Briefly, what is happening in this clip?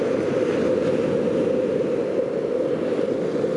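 Storm surf washing onto a sandy beach, mixed with wind on the microphone: a steady, loud rush of noise that swells slightly now and then.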